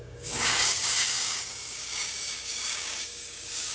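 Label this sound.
welder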